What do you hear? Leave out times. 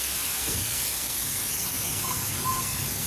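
PDQ LaserWash 4000 touchless car wash arm spraying the car: a steady hiss of spray, easing a little past the midpoint.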